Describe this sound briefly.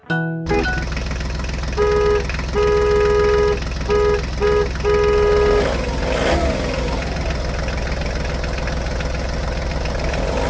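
A heavy vehicle's engine running steadily.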